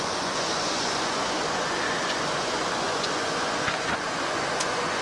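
Steady rushing airflow and air-conditioning noise inside a jet airliner's cockpit in descent, with a few faint clicks from about one and a half seconds in.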